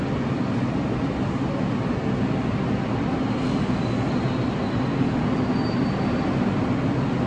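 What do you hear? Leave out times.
R142 New York City subway train pulling out of an underground station and running off into the tunnel: a steady rumble of wheels on rail.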